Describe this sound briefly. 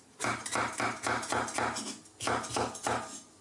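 Chef's knife slicing long green peppers into strips on a wooden cutting board: quick runs of three to five crisp knocks of the blade on the board.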